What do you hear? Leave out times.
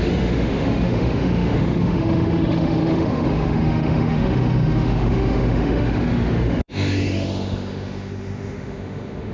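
Diesel engines of a coach bus and heavy cargo trucks passing close by on a highway, a steady heavy engine drone.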